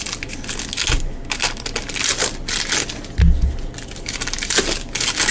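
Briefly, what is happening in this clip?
Foil baseball card packs being torn open and their wrappers crinkled by hand, in repeated rustling bursts.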